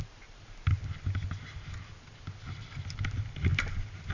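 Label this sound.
dirt bike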